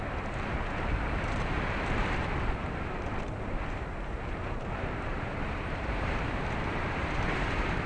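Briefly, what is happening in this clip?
Loud, steady rushing of air over the microphone of a camcorder carried aloft on a flying model aircraft.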